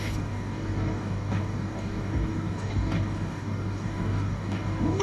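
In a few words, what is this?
clink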